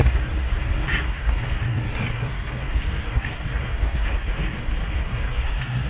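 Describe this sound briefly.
A steady high-pitched chirring.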